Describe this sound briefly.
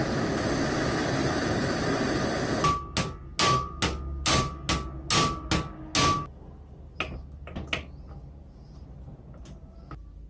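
Cordless electric screwdriver driving out screws from a vintage Black and Decker reciprocating saw's metal gear housing in short whirring bursts.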